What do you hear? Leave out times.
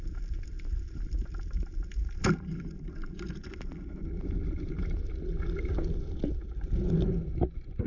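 Underwater sound through an action camera's housing.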